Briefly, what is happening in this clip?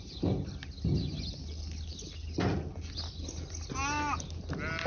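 Goats bleating, about six quavering bleats spread through, with several sharp knocks in between.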